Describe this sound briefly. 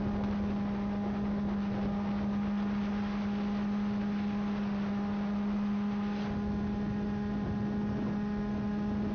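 Derestricted Derbi DRD SM Limited 50cc two-stroke engine running at high revs under way.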